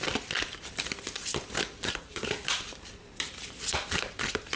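Tarot deck being shuffled by hand: a stream of irregular soft card slaps and rustles, the sharpest about four seconds in.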